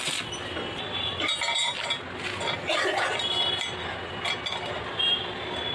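A brief hiss of stick welding at the start, then sharp metallic clinks in short clusters as the rebar clamp frame and its threaded steel rod are handled on a steel plate.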